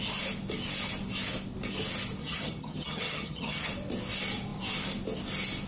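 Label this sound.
scraping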